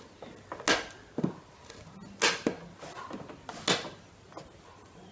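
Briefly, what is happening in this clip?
Staples being pried out of a wooden chair seat board with a small hand tool.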